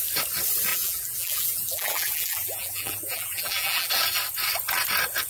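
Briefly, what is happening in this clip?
Wading and poking a rake through a shallow creek: irregular sloshing and splashing of water with scattered sharp clicks and knocks.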